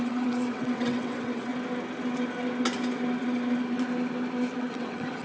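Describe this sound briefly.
Marina crane's hoist motor running with a steady hum as it lowers a boat in slings toward the water, with a few faint clicks.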